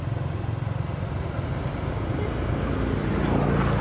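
A motor engine running steadily, a low rumble with a fast even pulse.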